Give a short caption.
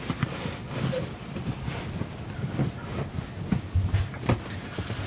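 A person shifting about and lying down on a cushioned bench seat: rustling of clothes and upholstery with irregular soft bumps.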